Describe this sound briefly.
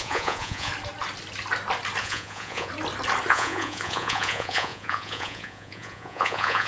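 Water splashing and sloshing in a plastic baby bath basin as a baby is washed by hand, in many small irregular splashes.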